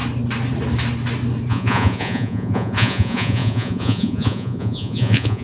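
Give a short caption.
Young chickens in a wire pen clucking and moving about.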